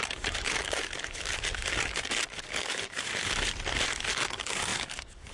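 Brown-paper takeaway bag crinkling and crackling as it is torn open and handled, a rapid, irregular run of paper crackles.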